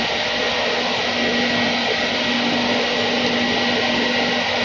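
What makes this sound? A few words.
fan noise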